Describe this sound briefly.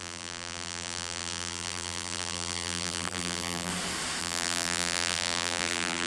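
Diesel double-decker buses running in city street traffic.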